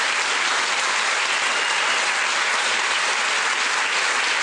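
Audience applauding steadily, a dense, even sound of many hands clapping at the end of a talk.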